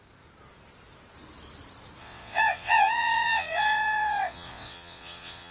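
A rooster crowing once, a cock-a-doodle-doo that begins about two seconds in with a short note and two long held ones. Small birds chirp around and after it.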